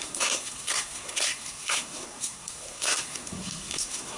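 3D-printed plastic lightsaber hilt section being screwed back on by hand: short, sharp scraping clicks of the threaded parts, about two a second, as the hands twist in strokes.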